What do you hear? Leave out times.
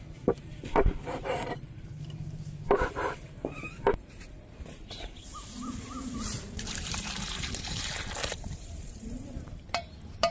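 Kitchen knife cutting raw pork belly on a wooden chopping board, with a few sharp knocks of the blade on the wood.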